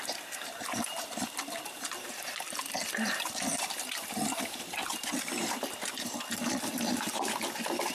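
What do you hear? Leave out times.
Blue Staffordshire bull terriers eating from a hand-held plastic bowl: an irregular run of small chewing, licking and smacking sounds and clicks throughout.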